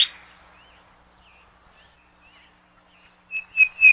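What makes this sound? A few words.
bird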